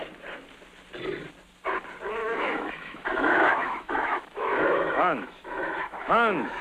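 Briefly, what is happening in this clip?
A man making dog-like animal noises: a run of rough growls and snarls.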